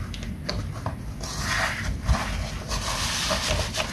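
A vinyl LP being slid into its paper sleeve and cardboard jacket: a few light handling clicks, then a faint papery rubbing hiss from about one and a half seconds in, lasting a couple of seconds.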